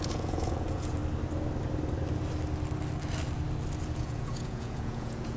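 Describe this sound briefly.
A flexible fillet knife slicing along a kingfish's backbone, with faint scraping and crunching as the blade rides over the bones. A steady low hum runs underneath.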